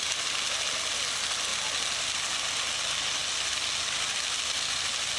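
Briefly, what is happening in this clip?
Vehicle engine held at high revs through a long, steady burnout, the rear tyres spinning and screeching against the pavement.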